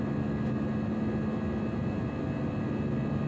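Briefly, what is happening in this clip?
Jet airliner's engines and airflow heard from inside the cabin during the climb after take-off.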